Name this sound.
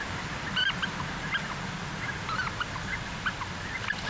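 bee-eater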